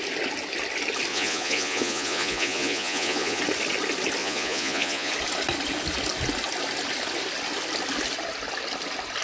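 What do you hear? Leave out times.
Steady rush of running water.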